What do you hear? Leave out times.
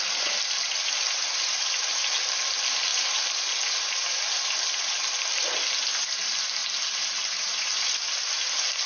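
Tomato wedges sautéing in oil in an aluminium pot: a steady sizzle, with a metal ladle stirring and clicking against the pot now and then.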